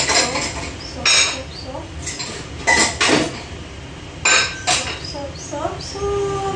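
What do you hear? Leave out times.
Kitchen cookware and utensils knocked together in a string of sharp clinks and clanks, about seven strikes with brief ringing.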